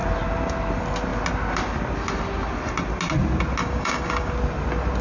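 A silicone spatula scrapes cubed cooked chicken off a plate into a saucepan of cream sauce, making scattered light taps and clicks. The loudest click comes about three and a half seconds in.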